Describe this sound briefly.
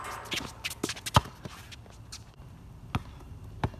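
Basketball dribbled on an outdoor hard court.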